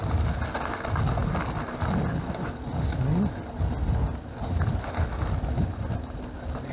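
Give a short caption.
Mountain bike riding on a rough gravel and dirt road: a steady rumble of tyres on the surface, with scattered clicks and rattles from the bike over bumps and wind on the microphone.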